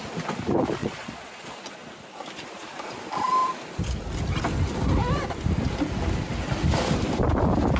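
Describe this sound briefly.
Wind buffeting the microphone on a sailboat under way at sea, with water noise and scattered knocks and handling sounds.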